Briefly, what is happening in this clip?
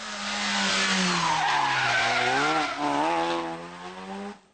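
Two-litre rally cars driven flat out on a tarmac stage, engines revving high and dropping again and again as they brake and change gear into the bends, with some tyre squeal.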